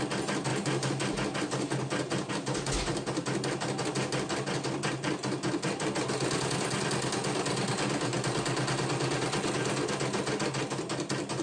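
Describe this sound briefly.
CNY E900 computerized embroidery machine stitching a design. A rapid, even run of needle strokes sits over a steady motor hum.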